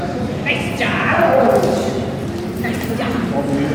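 Short spoken calls in a large echoing hall, loudest between about one and two seconds in, over footsteps and a dog's paws moving on the floor.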